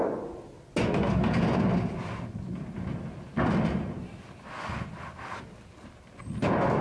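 A thin painted steel sheet being handled and laid onto a wooden foundation skirting: the sheet flexes, scrapes and clatters. A few sudden thuds come as it is set down and shifted, about a second and a half, three and a half and six and a half seconds in.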